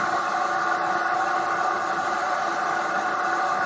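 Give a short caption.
Triumph Tiger 800 XRT's three-cylinder engine running at a steady speed under way, over a steady rush of wind and road hiss.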